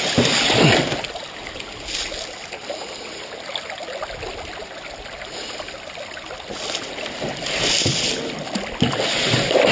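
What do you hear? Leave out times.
Canoe paddle strokes in shallow creek water, with splashes and dull knocks.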